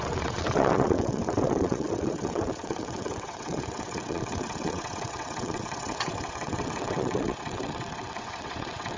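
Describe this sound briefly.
Ford 4600 tractor's three-cylinder diesel engine running steadily at low revs while it pulls a potato-planting plough, swelling louder a few times.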